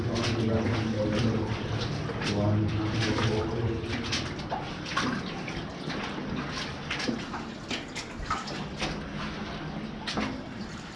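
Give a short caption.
Wellington boots wading through shallow water on a flooded mine tunnel floor: irregular splashing and sloshing steps. Low, indistinct voices run underneath.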